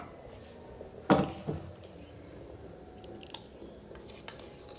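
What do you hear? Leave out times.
Metal spoon and pot work in a stainless steel pot of water: scattered sharp clinks and taps of metal on steel, with light splashing and dripping of water as the soaked rice goes in.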